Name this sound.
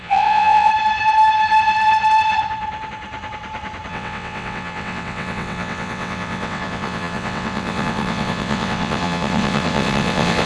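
steam locomotive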